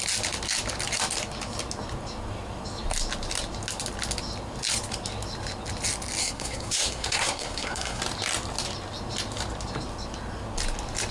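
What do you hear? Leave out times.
Trading card packaging being torn open and crinkled by hand, in short, irregular rips and rustles with quiet gaps between them.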